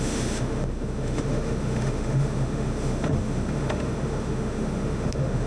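Car engine and road noise heard from inside the cabin while driving: a steady low hum, with a couple of brief clicks.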